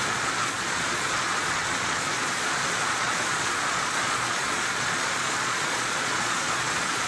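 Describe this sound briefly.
Heavy thunderstorm rain falling steadily, an even, unbroken hiss.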